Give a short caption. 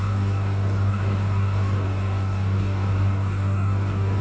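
Heavy earthmoving machine's diesel engine running steadily under a constant low hum.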